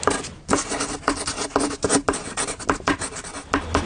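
A quick, irregular series of about a dozen short, sharp clicks and taps.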